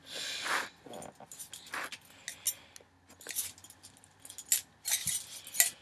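Close handling noise: light rustling with scattered small clicks and clinks, and a couple of short hissing swells.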